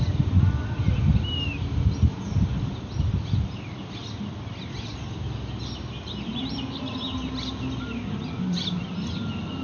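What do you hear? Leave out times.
Outdoor ambience with insects making a steady high drone and birds chirping now and then.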